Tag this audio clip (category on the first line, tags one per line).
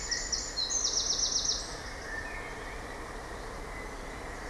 Soundscapes > Nature
soundscape
meadow
raspberry-pi
natural-soundscape
nature
phenological-recording
field-recording
alice-holt-forest